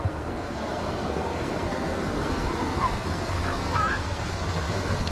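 Steady rush of water spilling over a small weir into a canal.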